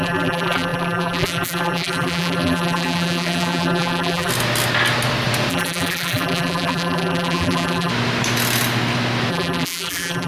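Socket and wrench work on suspension bolts: scattered metallic clinks and clicks, a few more together near the end, over a steady low hum.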